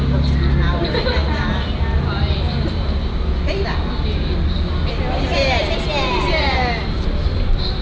陳氏宗祠, Jincheng Township - In front of the traditional architecture
In front of the traditional architecture, Traffic Sound
福建省, Mainland - Taiwan Border